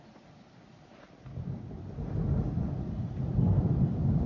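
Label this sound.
thunder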